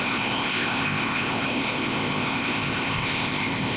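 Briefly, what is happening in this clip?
Airbus EC120 helicopter running on the ground with its main rotor turning: a steady turbine rush and whine from its Turbomeca Arrius turboshaft and Fenestron tail rotor.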